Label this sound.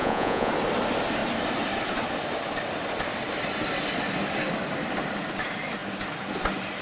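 diesel train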